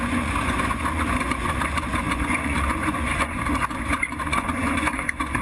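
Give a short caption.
Class 1450 off-road race truck's engine running hard at steady speed, heard through a hood-mounted camera, with a few sharp knocks from the rough dirt track.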